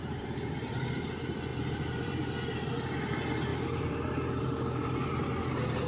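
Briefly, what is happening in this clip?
Kubota DC-105X crawler combine harvester's diesel engine running steadily as the machine drives along, growing louder as it approaches and passes close by.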